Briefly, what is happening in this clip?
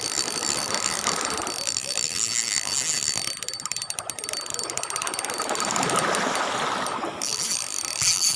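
A fishing reel's drag clicking rapidly as line is pulled off, the sign of a hooked fish running.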